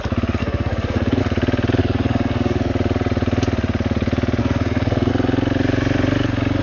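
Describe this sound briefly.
Husqvarna 701 LR single-cylinder dual-sport motorcycle engine running under light throttle while the bike is ridden over rocky ground.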